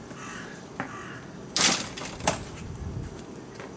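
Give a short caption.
A baseball smacking into the pocket of a freshly restored 1950s Wilson A2151 leather outfielder's glove, about nine sharp pops at uneven intervals, some in quick pairs, as the glove is tried out catching.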